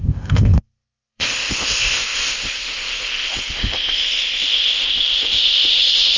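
A second of low wind rumble on the microphone, then a wood cooking fire hissing and sizzling with scattered sharp crackles. The hiss grows a little louder about halfway, then cuts off abruptly.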